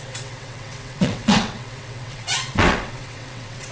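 Two sharp knocks, about a second and a half apart, each just after a lighter knock, over a steady low hum.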